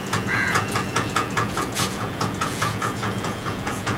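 Rapid, even mechanical clicking, about six clicks a second, over a steady low hum.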